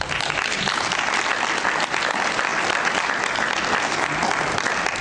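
Audience applauding: many people clapping steadily in a hall.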